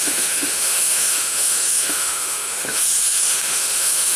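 Pigeon meat and onions sizzling in hot oil in a steel pot as they are stirred with a wooden spatula, with a louder surge of sizzling about three seconds in.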